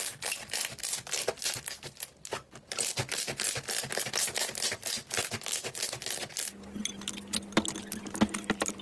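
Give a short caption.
Slime worked by hand, in several short clips.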